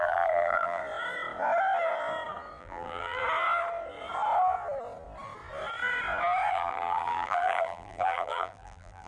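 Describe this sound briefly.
A dog barking and howling without a break at a toy tiger.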